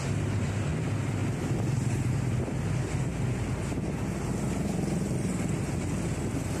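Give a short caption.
Engine and road noise of a moving vehicle heard from on board, a steady loud rumble whose low hum shifts a little in pitch as it drives.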